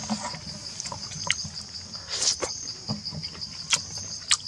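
Steady high insect drone, with a handful of sharp wet clicks and smacks of chewing close to the microphone, the loudest right at the start.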